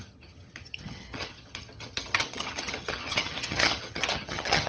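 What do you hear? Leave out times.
Paper rustling and crinkling as a greeting-card envelope is handled and opened and the card drawn out.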